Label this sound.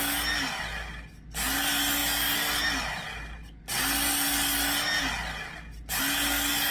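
belt sharpener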